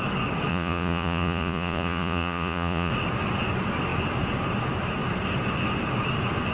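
Night-time insect chorus: a fast, high-pitched pulsing trill with brief breaks, over a steady shrill drone.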